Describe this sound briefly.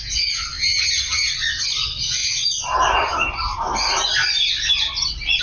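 A crowd of caged lovebirds and other parrots chirping and squawking all at once, a dense high-pitched chatter.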